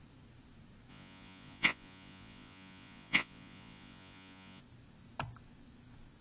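Three sharp computer mouse clicks, about one and a half and two seconds apart, over faint room hum.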